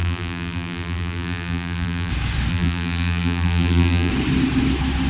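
Low, steady rumble with a faint hum, getting louder about three seconds in.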